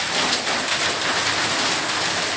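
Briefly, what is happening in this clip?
Steady rain: an even hiss that keeps up without a break.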